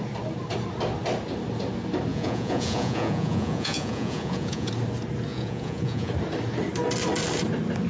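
Stick (arc) welding on a steel wheel rim: scattered metal clinks of tools being handled, then near the end the welding arc crackles in two short runs as the electrode is struck against the steel. A steady low hum runs underneath.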